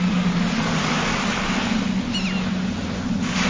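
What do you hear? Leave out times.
Rough open-ocean waves and wind.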